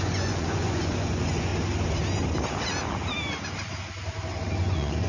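Boat engine running with a steady low drone, under the rushing noise of wind and the churning wake. A few short, high gull cries come through near the start and about halfway through.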